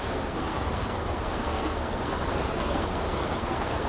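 Steady rain falling on city streets, an even hiss with a low, constant rumble of the city underneath.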